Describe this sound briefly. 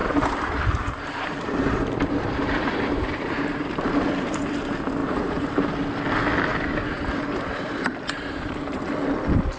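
Mountain bike rolling along a dirt singletrack: a steady rush of tyre noise over dirt and leaves, with wind on the microphone, a steady hum, and irregular knocks and rattles as the bike hits bumps.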